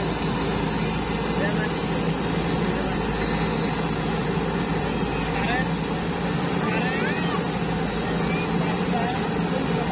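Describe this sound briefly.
JCB 3DX backhoe loader's diesel engine running steadily under load as it works in the mud.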